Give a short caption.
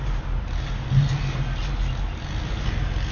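Rubbish being tossed into a steel skip bin.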